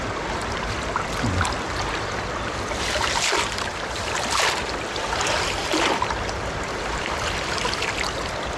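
Steady rush of river water flowing. Two short sharp sounds stand out about three and four seconds in, with a smaller one a little later.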